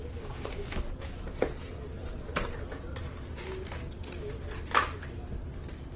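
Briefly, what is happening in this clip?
Foil-wrapped trading-card packs and their cardboard box being handled: packs pulled out of the box and stacked, with crinkling of the foil and scattered sharp taps and clicks.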